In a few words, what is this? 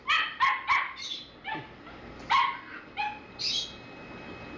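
dog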